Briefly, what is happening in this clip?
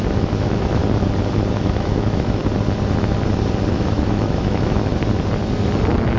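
Drone's electric motors and propellers humming steadily in flight, with wind rushing over the on-board microphone.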